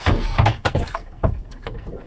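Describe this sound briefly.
Bucket of seawater being filled over the side of a small boat.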